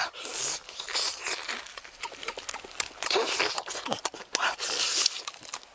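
Close-up eating sounds from roasted chicken head and neck: wet chewing, sucking and lip smacking, with many short smacks and clicks and hissy slurps.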